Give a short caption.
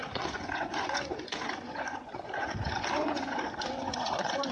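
Small plastic ride-on tricycle rolling over concrete: a gritty rumble with scattered clicks and rattles. A child's voice is heard faintly now and then.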